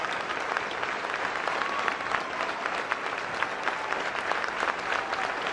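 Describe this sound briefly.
A large crowd applauding steadily, with a few faint voices heard through the clapping.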